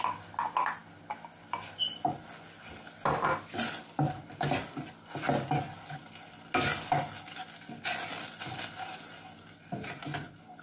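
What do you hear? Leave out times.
Wooden spoon scraping ketchup out of a glass bowl and stirring it into a stainless steel saucepan, with irregular knocks against the pan.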